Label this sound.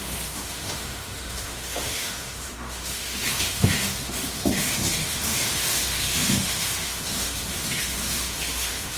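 shower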